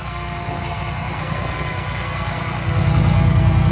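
Pierce aerial fire truck's diesel engine idling with a deep, pulsing rumble, growing louder about three seconds in.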